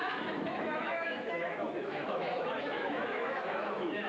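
Several people talking at once in a room, with overlapping chatter and no single clear voice.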